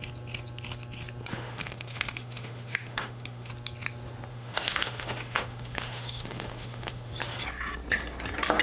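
Knife whittling a wooden handle end by hand: a string of short scraping cuts and clicks of the blade on the wood. A steady low hum runs underneath until near the end.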